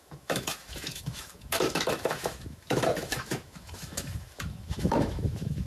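Split firewood knocking and clattering as pieces land on a woodpile, about four times, the loudest sharp knock about five seconds in.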